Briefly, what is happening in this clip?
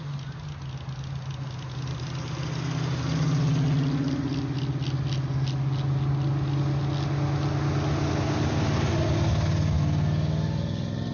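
Cars pulling out one after another, engines running and swelling as each passes close.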